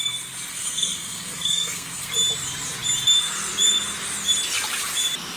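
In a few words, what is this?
animal chirping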